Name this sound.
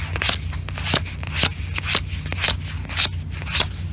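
trading cards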